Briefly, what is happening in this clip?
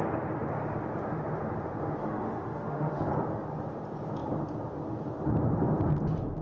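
Thunder from a lightning discharge during a thunderstorm.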